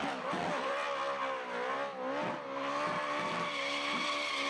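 Toyota 86 drift car's engine held at high revs, its pitch wavering up and down as the throttle is worked, with the rear tyres squealing as the car slides sideways through a drift and spins them into smoke.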